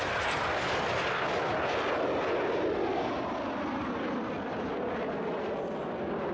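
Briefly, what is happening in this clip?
Dassault/Dornier Alpha Jet with twin Larzac turbofans passing and pulling up into a climb.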